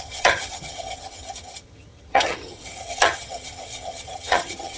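Soapy paintbrush being rubbed in circles against the palm of a hand, working olive-oil soap lather down into the base of the bristles: soft wet rubbing with four sharp clicks spread through it.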